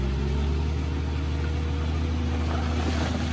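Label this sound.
diesel engine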